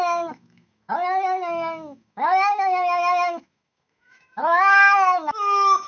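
A cat meowing four times in long, drawn-out calls about a second each, with short pauses between. Near the end a rubber chicken squeaky toy lets out a steady squawk.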